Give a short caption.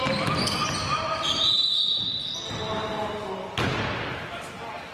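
Basketball game in a gym: the ball bouncing on the hardwood court.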